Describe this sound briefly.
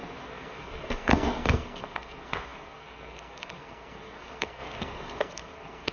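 Paper being worked through a desktop two-hole paper punch.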